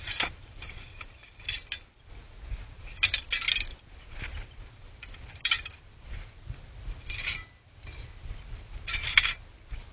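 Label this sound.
footsteps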